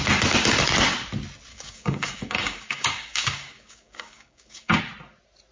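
Tarot cards handled on a tabletop: a quick run of crisp card clicks and snaps for about two seconds, then a few separate taps and one louder knock near the end.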